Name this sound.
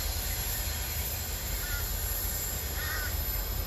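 crow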